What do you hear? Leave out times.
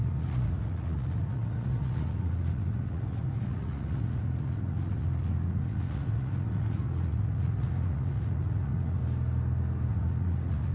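Diesel engines of a Beneteau Swift Trawler 34 running steadily at cruising speed, a constant low drone heard from inside the wheelhouse, with the rush of water along the hull.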